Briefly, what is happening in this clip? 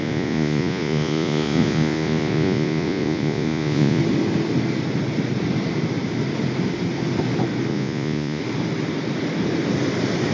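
Motorcycle riding steadily at road speed: engine and road noise under a steady wind rush over the microphone.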